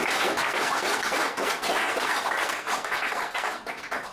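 Audience applauding, a dense patter of many hands clapping that thins out and fades away near the end.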